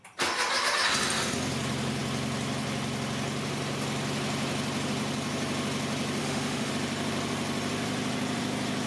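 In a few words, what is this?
car engine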